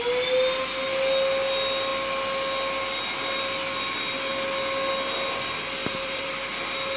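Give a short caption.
Denpoo HR-8003 vacuum cleaner switched on.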